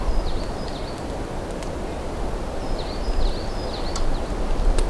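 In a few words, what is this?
campfire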